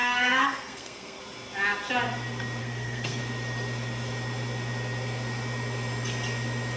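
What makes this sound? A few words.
lab machine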